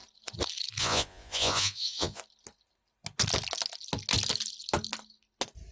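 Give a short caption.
Car tyre crushing small plastic toys, a Rubik's cube among them: a run of sharp plastic cracks and crunches, in several short takes with brief silences between them.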